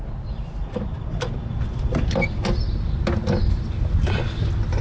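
Irregular plastic clicks and light knocks from hands working wiring-harness connectors and parts on an engine's upper intake manifold, about a dozen sharp ones, coming thicker after the first two seconds, over a steady low rumble.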